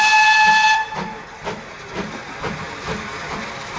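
Steam locomotive whistle blown once for about a second, followed by the locomotive's exhaust beats, about two chuffs a second, as it works along the track.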